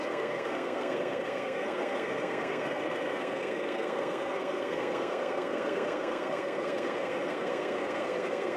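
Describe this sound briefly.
Scale RC 8x8 truck, a model of the MAZ-537, running with a steady engine sound as it drives slowly over gravel, with a faint steady high whine above it.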